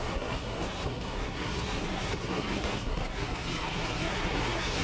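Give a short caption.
Passenger train running at speed, heard from on board: a steady rush of wheel, track and wind noise.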